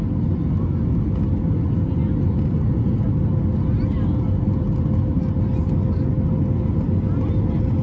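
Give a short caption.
Loud, steady cabin noise of a Boeing 737 MAX 8 climbing after takeoff: the CFM LEAP-1B engines and airflow, heard from a window seat over the wing, with a steady hum tone over the rumble.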